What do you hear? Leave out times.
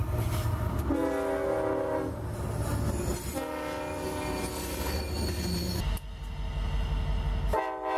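Freight diesel locomotive air horns blowing long and short blasts over the low rumble of the locomotives' engines.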